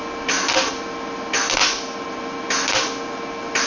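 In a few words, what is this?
MIG welder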